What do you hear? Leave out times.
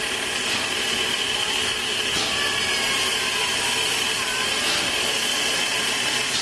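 Steam locomotive standing in steam, giving off a steady hiss with no chuffing rhythm.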